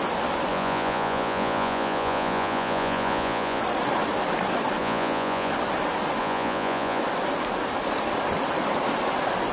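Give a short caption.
Botan River flowing fast in choppy rapids past rocks at the bank: a steady, unbroken rush of moving water.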